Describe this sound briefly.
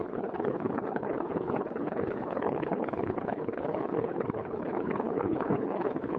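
Arno Xtreme Force Breeze VB40 40 cm fan running steadily on its medium speed, its airflow rushing over the microphone held close to the grille.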